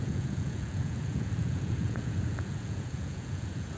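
Wind buffeting the microphone of a camera carried on a moving bicycle: a steady low rumbling rush, with two faint clicks about two seconds in.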